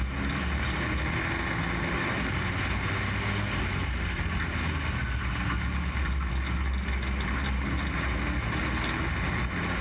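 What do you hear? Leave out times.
Street stock race car's engine running hard at racing speed, heard from a camera mounted on the car.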